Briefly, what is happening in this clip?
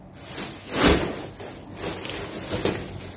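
Plastic bag rustling and crinkling as it is picked up and handled.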